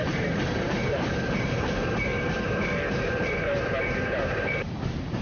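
Freight cars of a CSX local train rolling past on the rails: a steady loud rumble with a thin, steady high-pitched squeal over it. About four and a half seconds in, the squeal and the brighter part of the noise stop suddenly, leaving a quieter rumble as the train moves off.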